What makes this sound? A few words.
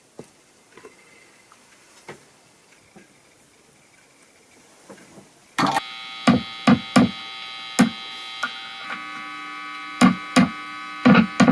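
mains hum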